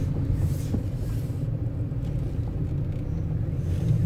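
Steady low rumble of an idling diesel truck engine.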